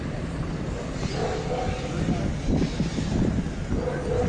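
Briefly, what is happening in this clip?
Street ambience by a road: a steady rumble of traffic with an engine hum, broken by a few short knocks.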